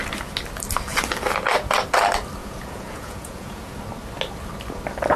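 Plastic Diet Coke bottle being handled: a run of sharp crackles and clicks as it is gripped and its cap twisted off, then a few faint clicks near the end.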